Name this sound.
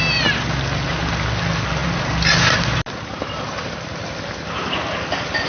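cat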